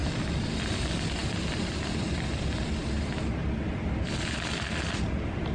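Aerosol can of whipped cream spraying onto a strawberry: one long spray, a short break a little before three and a half seconds in, then a second shorter spray.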